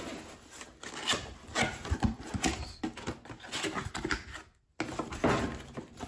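Cardboard box being handled and opened: irregular scrapes, rubs and knocks of cardboard as the box is turned over and its tabbed flaps are pulled open, with a brief silence about four and a half seconds in.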